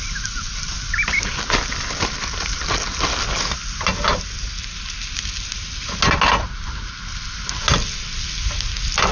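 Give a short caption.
Crumbed coral trout pieces shallow-frying in hot oil in a pan: a steady sizzle, with a few sharp clicks scattered through it.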